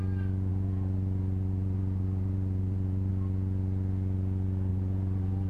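A steady, unchanging low hum made of a stack of even tones, with no pause or change in pitch.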